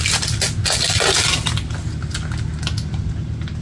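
Crinkling and rustling of a small product package being handled and turned over, busiest in the first second and a half, then fading to a few faint ticks.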